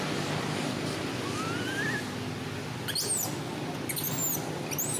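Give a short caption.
Baby macaque screaming in short, shrill, arching cries.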